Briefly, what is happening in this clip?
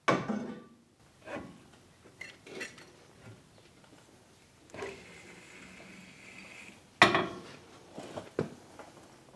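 Intermittent metal clanks, knocks and scrapes of a steel pry bar working a Ford Super Duty's front axle shaft and seal loose from the axle tube, and of the shaft being pulled out.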